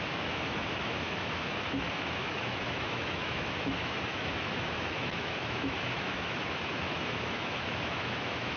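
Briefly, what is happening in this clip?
Steady background hiss of room tone.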